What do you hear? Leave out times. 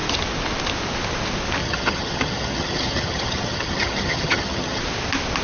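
Gloved hands seating a paper gasket on a two-stroke motorcycle engine's crankcase: faint, scattered light clicks and taps of the gasket and fingers against the metal.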